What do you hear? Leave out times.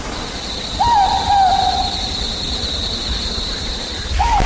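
Night ambience.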